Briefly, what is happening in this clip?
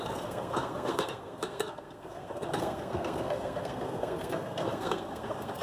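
Wire shopping cart rattling as it rides up a shopping-cart escalator, heard from inside the basket.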